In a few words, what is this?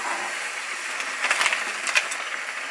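boiling broth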